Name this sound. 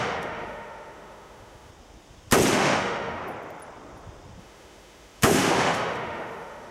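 rifle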